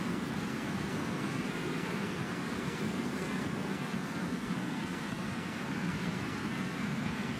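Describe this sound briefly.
Steady low rumbling noise at an even level.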